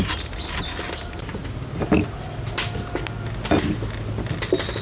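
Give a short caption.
Food-preparation clatter: a knife knocking against a wooden chopping board while cutting limes, with many sharp, unevenly spaced clicks and taps.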